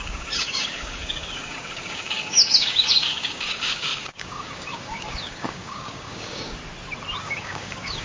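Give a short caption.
Wild birds calling: many short chirps and whistled notes, some sliding in pitch, scattered throughout.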